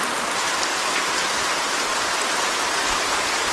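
Heavy rain falling steadily, an even dense hiss with scattered individual drops.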